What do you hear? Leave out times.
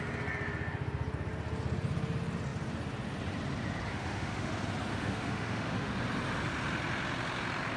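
Road traffic passing close by: a small truck, cars and motorcycles with engines running and tyres on the road, steady throughout.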